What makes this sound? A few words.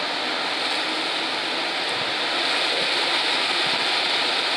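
wind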